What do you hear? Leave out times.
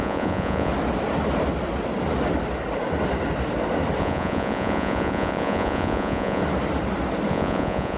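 Keio Line electric commuter train running through a level crossing, its wheels rumbling and clattering over the rails.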